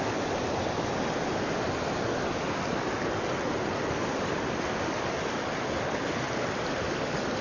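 Stream water rushing steadily over rocks in a shallow whitewater riffle.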